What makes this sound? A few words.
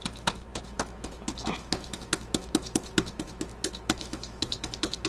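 tapping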